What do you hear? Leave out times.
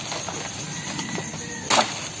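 A large knife hacking through the thick stalk of a green banana bunch.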